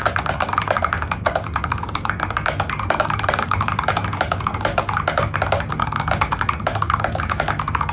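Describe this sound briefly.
Fast typing on an RK61 Pro mechanical keyboard with stock Aqua King switches, POM jelly keycaps and tape and paper mods.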